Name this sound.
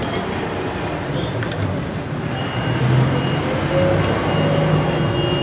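wrench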